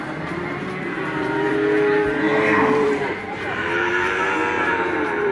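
Cattle mooing: two long, drawn-out moos, one after the other.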